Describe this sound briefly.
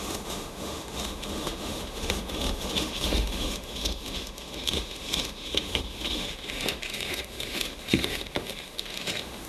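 Half a citrus fruit pressed and twisted by hand on a plastic citrus reamer over a glass bowl: wet squishing and crackling of the pulp, with juice dripping.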